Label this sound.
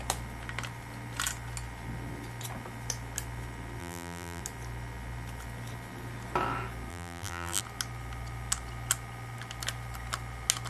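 acrylic case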